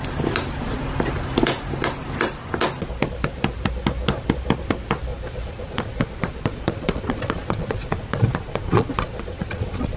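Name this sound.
hand patting cat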